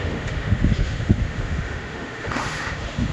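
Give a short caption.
Cars passing on a two-lane highway.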